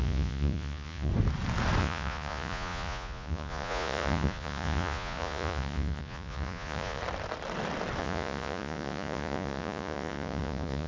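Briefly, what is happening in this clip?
Strong storm wind gusting against a GoPro's microphone, a heavy low rumble with the hiss of heavy rain.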